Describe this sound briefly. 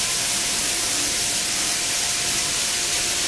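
Kato N-scale model bullet train running along the track: a steady hissing whirr of motor and wheels.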